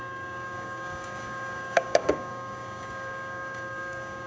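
A Laguna IQ CNC router's axis drive starts with a click and runs with a steady, even whine as the Z axis lowers the tool toward the touch-off puck. A quick cluster of three knocks comes about two seconds in.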